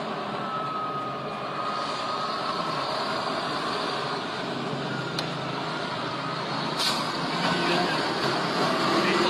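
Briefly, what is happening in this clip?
Road and engine noise inside a car moving slowly in traffic, with faint voices in the cabin and a few sharp ticks.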